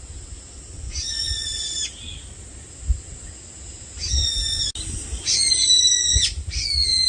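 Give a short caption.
A bird calling repeatedly: about nine short, clear whistled notes, each sliding slightly downward, coming singly and in quick pairs with pauses between.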